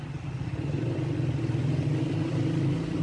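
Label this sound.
motorcycle engine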